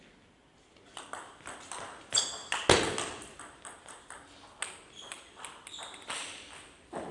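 Table tennis rally: the ball clicking off the rackets and the table in quick succession, starting about a second in, with one much louder knock about two and a half seconds in.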